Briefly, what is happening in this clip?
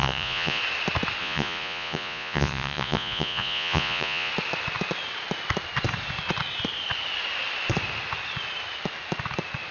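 Consumer fireworks finale.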